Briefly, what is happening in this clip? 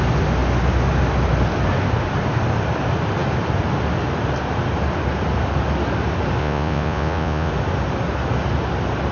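Steady outdoor street noise.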